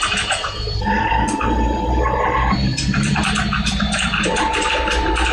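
Desktop FDM 3D printer's stepper motors running during a print: rapid, irregular ticking with steady whining tones that change pitch every second or two as the head changes moves.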